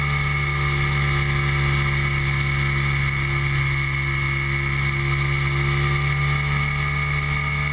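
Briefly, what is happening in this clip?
Flex-wing microlight trike's engine and propeller running steadily in level flight.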